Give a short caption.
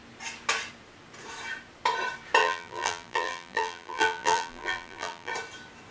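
Steel wheels of a passing grain train's covered hopper cars on the rails: clusters of sharp metallic clicks and clanks that ring on briefly.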